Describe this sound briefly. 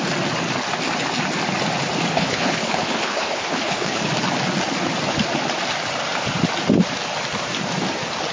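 Steady splashing of water from a pool fountain spout falling into a swimming pool.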